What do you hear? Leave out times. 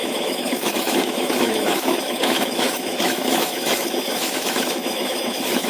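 Homemade corn sheller, a spinning wheel driven by a reused ceiling-fan motor, stripping kernels off a corn cob held against it: a steady, dense rattle of kernels flying off, with many small clicks.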